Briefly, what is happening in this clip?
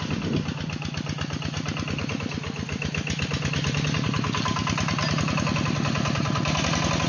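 Two-wheel walking tractor's single-cylinder diesel engine running with a rapid, even chugging beat, hauling a loaded trailer of sawn planks. It grows louder as the tractor comes closer.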